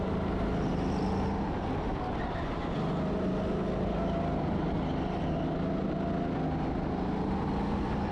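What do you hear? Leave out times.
Go-kart engine heard from on board, running hard through a lap, its pitch rising and falling repeatedly as the kart accelerates out of corners and lifts into them.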